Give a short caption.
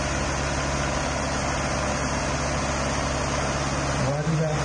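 Tractor engines labouring under heavy load as two tractors pull against each other in a tug-of-war.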